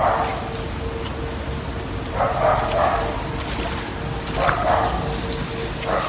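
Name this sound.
animal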